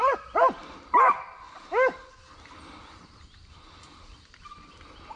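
A hunting dog giving mouth on the chase of a swamp rabbit: four quick barks in about two seconds, each a drawn-out note that rises and falls in pitch, the third the loudest. After that it goes quiet.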